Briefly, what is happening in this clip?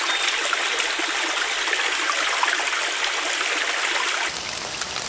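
Stream water flowing over rocks, in a series of short clips that cut abruptly from one to the next.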